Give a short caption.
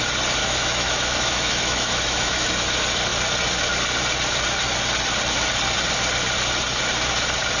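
A horizontal boring machine runs steadily, with an even engine drone, while its back reamer turns through a concrete block.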